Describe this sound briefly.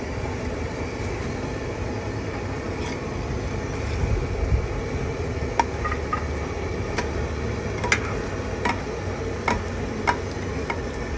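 Metal spatulas clacking against a large flat pan while stir-frying pad thai noodles and scrambling eggs, over a steady background hiss.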